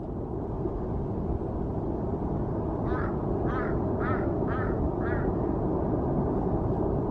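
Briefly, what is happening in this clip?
Avalanche of snow and ice from a collapsing glacier rumbling down the mountainside.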